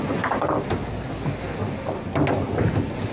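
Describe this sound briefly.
Foosball table in play: the hard ball is knocked by the plastic players, and the rods clack and rattle.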